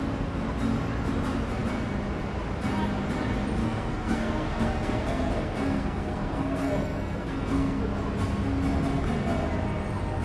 neoscenes: guitarist near the Quay